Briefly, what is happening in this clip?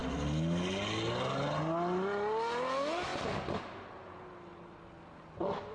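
Supercar engines revving hard in several short clips in a row, the pitch climbing and falling through the gears.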